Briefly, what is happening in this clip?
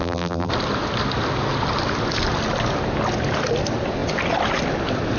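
Steady rush of a shallow, rocky river flowing.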